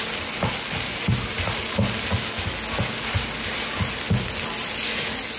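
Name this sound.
frying pan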